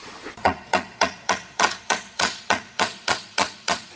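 Small ball-peen hammer tapping a metal piece held in a steel bench vise: about a dozen sharp metallic taps, evenly spaced at about three a second, starting about half a second in.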